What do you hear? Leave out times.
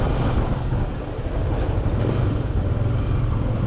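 Motorcycle running on the road while ridden, a steady low engine drone under a dense rush of noise.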